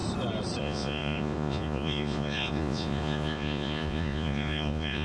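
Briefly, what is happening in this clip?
Steady tyre and road noise heard inside a 2011 VW Tiguan's cabin at highway speed, an even low rumble.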